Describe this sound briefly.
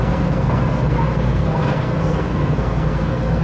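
Street traffic, with a steady low engine hum from a nearby motor vehicle and a few light clicks.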